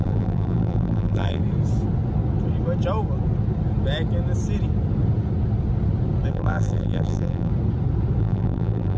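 Steady low drone inside the cabin of a 2020 Dodge Widebody Scat Pack at about 98 mph: its 6.4-litre HEMI V8 running with tyre and wind noise. Short snatches of voice come over it a few times.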